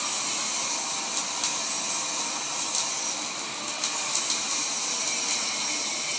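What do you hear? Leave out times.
Electric arc welding: the arc gives a steady hissing crackle.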